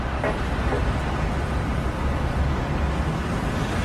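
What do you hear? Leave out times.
Road traffic.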